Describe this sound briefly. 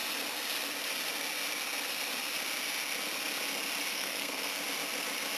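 Electric power saw running steadily, its blade cutting through the aluminum fins of an air-conditioner radiator coil, held lightly against the work.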